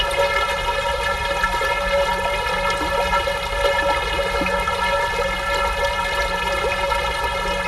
Utena, Lithuania, pipe in the river
Some metallic pipe in the river. Testing new Instamic ProPlus mini recorder placed just inside the pipe.
Utenos rajono savivaldybė, Utenos apskritis, Lietuva, 23 October, 17:10